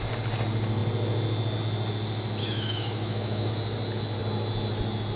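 High-pitched insect chorus, swelling through the middle and easing off near the end, over a steady low hum.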